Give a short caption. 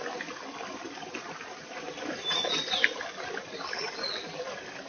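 Mountain valley stream running steadily, an even rush of water.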